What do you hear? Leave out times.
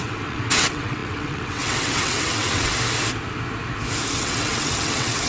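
Airbrush spraying metallic paint in on-off bursts of hiss as the trigger is pressed and released.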